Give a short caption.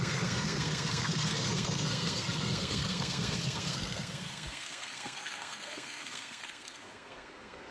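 A few footsteps on a wooden footbridge.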